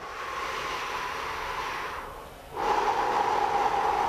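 A man breathing slowly and audibly as a paced-breathing demonstration. A long breath of about two seconds, a short pause, then another long breath of about two seconds: a deliberately slowed breath cycle, each inhalation and exhalation drawn out to counter hyperventilation.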